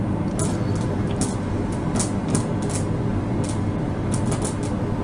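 Steady low electrical hum with faint, irregularly spaced short ticks and clicks.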